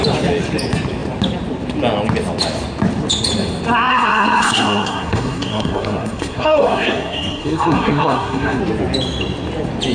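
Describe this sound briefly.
A basketball bouncing on an outdoor hard court in irregular thuds, with players' voices calling out over the play.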